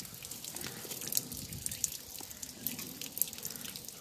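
Footsteps crunching on a gravel path, a sharp gritty click at about walking pace, over faint outdoor background hiss.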